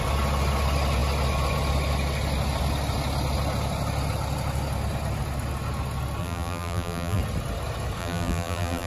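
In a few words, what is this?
truck engine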